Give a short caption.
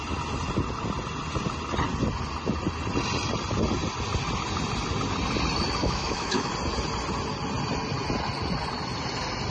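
The diesel engines of a John Deere 5410 tractor and a Preet combine harvester running together under load as the tractor tows the combine, stuck in mud, on a chain. A steady engine rumble with uneven knocks and rattles.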